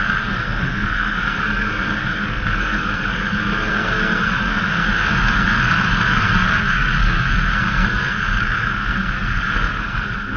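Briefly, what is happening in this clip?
Enduro dirt bike engine running at speed under the bike-mounted camera.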